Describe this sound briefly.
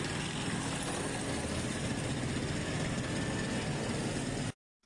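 Steady rushing noise of a moving vehicle.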